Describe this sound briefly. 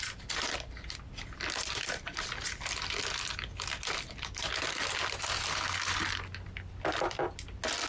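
Plastic courier mailer bag crinkling and rustling as it is handled and cut open with scissors.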